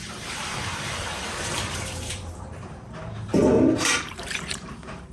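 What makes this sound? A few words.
water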